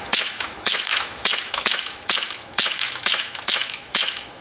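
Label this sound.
airsoft pistol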